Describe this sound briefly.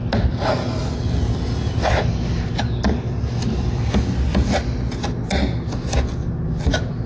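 Metal putty knife scraping and tapping on a wooden window sash while pressing glazing putty into the meeting-rail groove: irregular sharp clicks.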